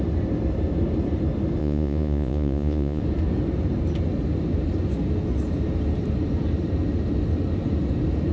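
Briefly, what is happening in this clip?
Airbus A320-family airliner cabin noise on descent toward landing: the underwing turbofan engine and rushing air make a loud, steady low rumble, with faint steady tones above it.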